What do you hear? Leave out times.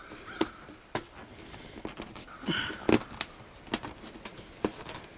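Thin sheet-metal stovepipe sections and an adjustable elbow being handled and fitted together, giving irregular clicks, knocks and scrapes of light metal.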